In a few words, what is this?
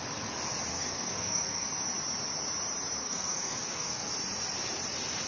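insects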